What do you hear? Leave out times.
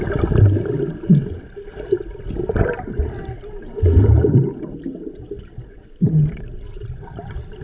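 Water sloshing and bubbling heard muffled from a camera held underwater, as swimmers move through the water beside it, with frequent irregular low thumps.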